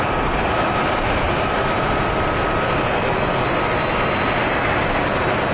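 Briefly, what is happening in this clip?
Jet engines of a twin-engine Boeing 777 at takeoff thrust climbing out after departure.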